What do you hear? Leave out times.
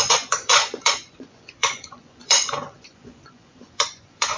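Cutlery clinking against a plate.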